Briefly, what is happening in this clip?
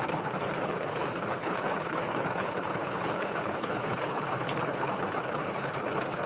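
Steady rain falling during a thunderstorm, an even hiss with a dense patter of individual drops.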